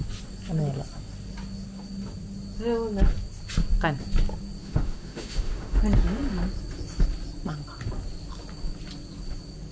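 A steady, high-pitched drone of night insects in the background, with a low steady hum under it, a few brief voices, and a sharp thump about three seconds in.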